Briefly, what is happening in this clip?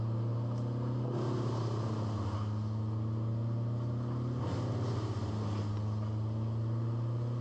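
An engine running steadily at a fairly high speed.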